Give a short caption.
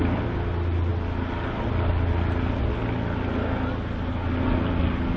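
Lava flow crackling and clinking as its glowing crust breaks up and the blocks tumble, over a steady low hum and rumble.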